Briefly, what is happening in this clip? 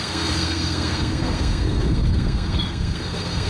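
Steady low rumble and hum of a sailing cargo ship under way, with wind on the microphone.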